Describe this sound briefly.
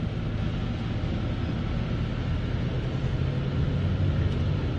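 Engine and road noise heard from inside a moving vehicle's cabin: a steady low engine hum over tyre noise, its pitch shifting a little a few times.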